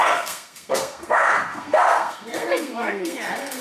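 Dog barking, several sharp barks in quick succession in the first two seconds.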